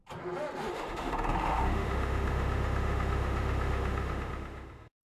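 An engine starting, then running steadily before fading out about four and a half seconds in.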